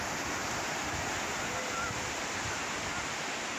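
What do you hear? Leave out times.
Sea surf breaking on a sandy beach, a steady wash of waves, with wind buffeting the microphone.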